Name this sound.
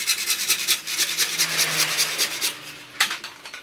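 hand saw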